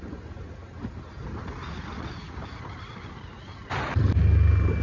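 Wind buffeting the microphone over a steady vehicle rumble while riding. About three and a half seconds in, the sound switches abruptly to a louder, steady low drone.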